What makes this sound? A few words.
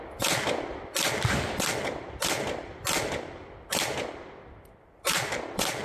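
pistol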